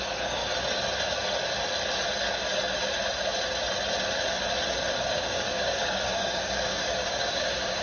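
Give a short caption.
Steady rush and hum of water flowing through a fire sprinkler pipe from an opened drain valve.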